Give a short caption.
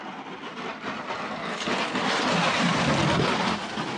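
A sled sliding fast down an iced bobsleigh track.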